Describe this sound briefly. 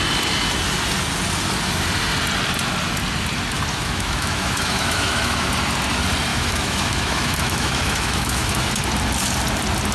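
Road traffic going by: a steady rumble of passing engines.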